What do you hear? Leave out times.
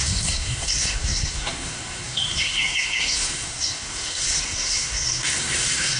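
A machete blade chopping and digging into soil.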